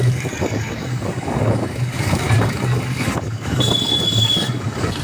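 Tractor-drawn procession floats passing with engine noise under a pulsing DJ bass beat. A brief high-pitched tone sounds about three and a half seconds in.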